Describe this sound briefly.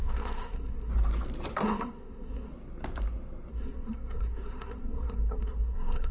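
Hockey card packaging being handled: the cardboard box and foil packs rustle and crinkle.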